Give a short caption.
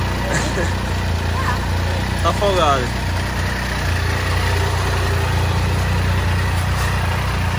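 Triumph Tiger three-cylinder motorcycle engine idling steadily.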